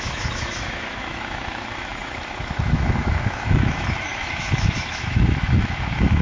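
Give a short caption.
Vehicle engine idling with a steady low hum.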